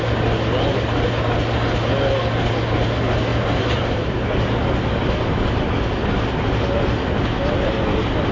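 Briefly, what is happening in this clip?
Class 751 diesel locomotive standing with its ČKD six-cylinder diesel engine idling.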